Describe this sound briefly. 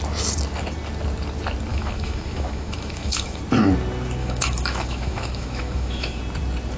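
A man chewing and slurping mouthfuls of creamy fettuccine carbonara close to the microphone.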